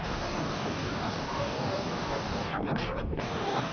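Waterfall and stream water rushing, a steady even noise.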